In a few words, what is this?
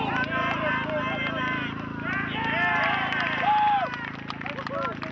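shouting voices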